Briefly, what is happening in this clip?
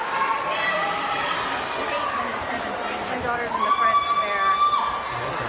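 Large crowd of spectators cheering and screaming, with many long high-pitched shrieks and shouts overlapping.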